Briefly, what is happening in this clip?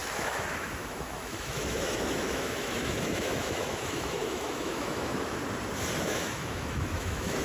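Small ocean waves breaking and washing up the shore.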